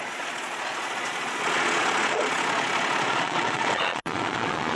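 Diesel engine of a Pierce tractor-drawn aerial ladder fire truck running as the truck rolls slowly past close by. It grows louder about two seconds in, and the audio cuts out for an instant near the end.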